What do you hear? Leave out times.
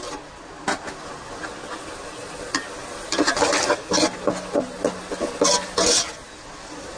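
Metal ladle clinking and scraping against a metal cooking pot while stirring a simmering chili and lemongrass broth. A few separate knocks come first.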